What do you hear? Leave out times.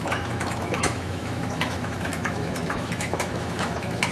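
Young yellow-bellied marmot suckling milk from a syringe nipple.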